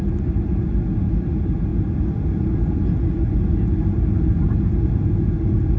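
Cabin noise inside a Boeing 737-800 on its descent to land: a steady, low rumble of the engines and the airflow, heard at a window seat beside the wing.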